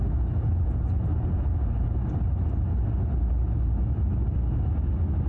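Steady low rumble of road and engine noise inside a vehicle moving at highway speed, heard through the cabin.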